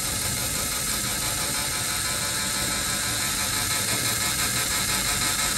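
Battery-powered LEGO Technic electric motor running steadily, turning the plastic gears and beam linkage of a sun and planet gear mechanism with an even whir.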